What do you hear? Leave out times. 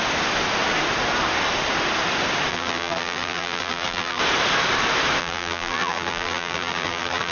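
Heavy tropical monsoon rain pouring down and drumming on the ground and foliage, a dense, steady hiss.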